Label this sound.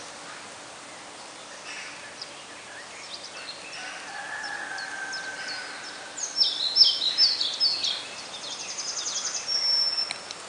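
songbird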